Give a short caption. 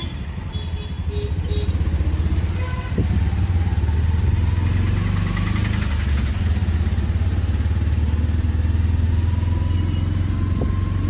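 Auto-rickshaw engine running under way, heard from inside the open cab as a steady low drone.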